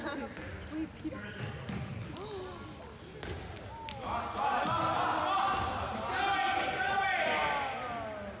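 A handball bouncing on a gym's hardwood floor, with short sneaker squeaks and players' voices calling out, busiest from about four and a half seconds in. The large hall gives it an echo.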